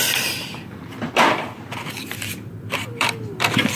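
Scattered clicks and light knocks of a plastic action figure and its small parts being handled, the sharpest click about a second in.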